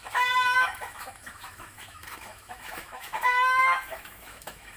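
Two loud, drawn-out calls from a farm animal, each about half a second long and about three seconds apart.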